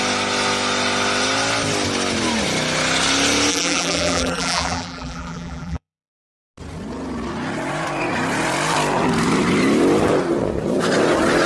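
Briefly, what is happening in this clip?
Mercedes-AMG sedan engine revved hard in a burnout: the revs climb.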